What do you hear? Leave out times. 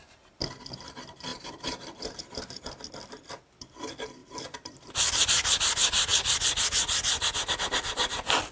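Sandpaper rubbed by hand along the live edge of an elm board.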